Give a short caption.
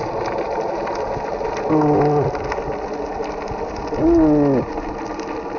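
Underwater sound through the camera housing.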